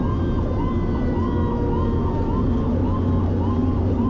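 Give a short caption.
Fire engine siren on the run.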